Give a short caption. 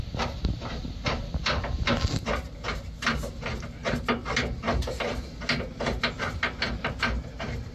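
Hand ratchet clicking in quick, irregular runs of strokes as a nut is turned by hand on the truck's front suspension.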